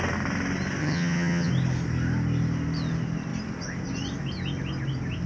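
Domestic canary chirping and singing in short, quick high notes, with a fast run of notes about three seconds in. Underneath is a loud, low, engine-like hum.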